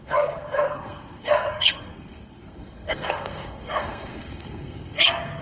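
Boxer dog giving a series of short whines and grumbling barks, about seven in all, with a louder, sharper yip about five seconds in.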